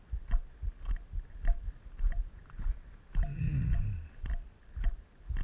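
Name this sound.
footsteps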